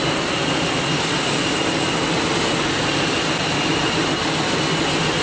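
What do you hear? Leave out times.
CNC wood rotary cutting machine (veneer peeling lathe) running at speed while it peels a log into veneer. It makes a loud, steady mechanical noise with a high whine over it.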